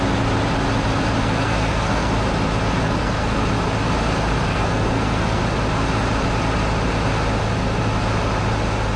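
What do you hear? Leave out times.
Steady drone of a light Cessna's piston engine and propeller heard inside the cockpit on final approach to land.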